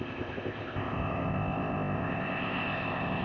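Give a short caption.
Boeing 777 airliner on final approach passing low overhead: its turbofan engines give a rumble topped by several steady high-pitched whining tones, growing louder.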